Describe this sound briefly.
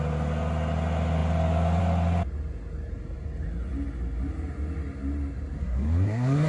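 Off-road car's engine pulling steadily under load.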